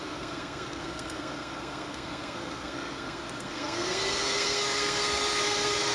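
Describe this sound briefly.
Foxconn cooling fan, capable of 3800 rpm, running in a PC case.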